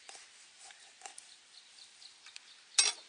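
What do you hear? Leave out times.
Chef's knife scoring the scaled skin of a whole red fish on a wooden chopping board: faint scraping and light ticks.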